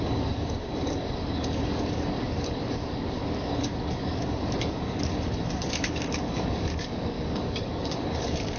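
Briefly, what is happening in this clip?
Ferrovie Nord commuter train running at speed, heard from inside the carriage: a steady rumble of wheels on rail.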